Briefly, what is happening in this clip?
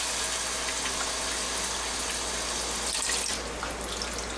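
Water poured cup by cup from a measuring jug into a measuring cup and into a pot of fried rice, a steady pouring and hissing.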